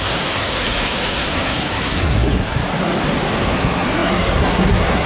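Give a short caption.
Steady rush of a small waterfall cascading over rocks into a pool.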